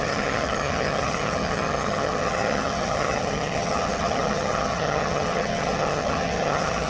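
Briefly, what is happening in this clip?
A propane shrink-wrap heat gun burns steadily through a six-foot extension wand, the so-called didgeridoo, as it heats and shrinks plastic boat wrap. It makes a continuous rushing flame noise with a thin, steady whistle-like tone.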